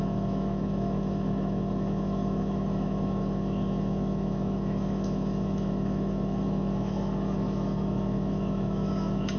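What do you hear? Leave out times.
A steady low machine hum that holds one pitch and level.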